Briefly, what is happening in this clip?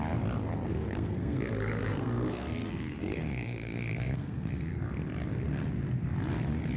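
Several motocross bikes racing, their engines revving up and dropping back over and over as they take the jumps and turns, one engine note overlapping another.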